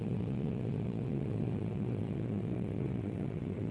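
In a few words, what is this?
engine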